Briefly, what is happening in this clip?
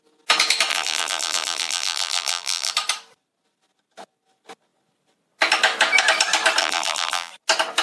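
A wooden mallet tapping pine tenons into their mortises, in quick runs of many light knocks.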